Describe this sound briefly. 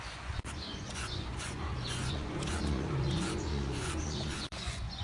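Julienne peeler shredding a green mango.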